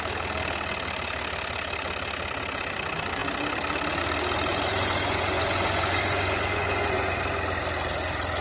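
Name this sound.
tractor engine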